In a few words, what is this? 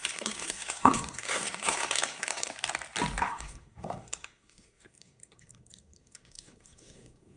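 knife chopping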